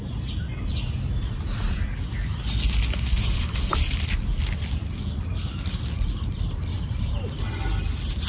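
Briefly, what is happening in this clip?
Outdoor ambience: birds chirping now and then over a steady low rumble.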